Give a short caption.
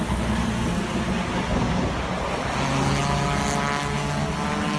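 Race car engines running on the oval track, their pitch slowly rising and falling as the cars go around.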